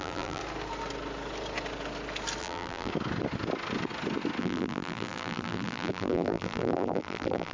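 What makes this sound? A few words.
car engine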